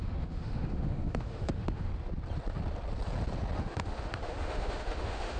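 1984 Toyota pickup turning a donut on dirt: engine pulling and rear tyre rolling over the ground, with heavy wind buffeting on the microphone held out by the rear wheel and a few sharp clicks. The donut test shows the rear differential is open, not welded.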